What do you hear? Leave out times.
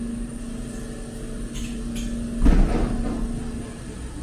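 Ghost train ride car running through its dark ride with a steady hum and rumble.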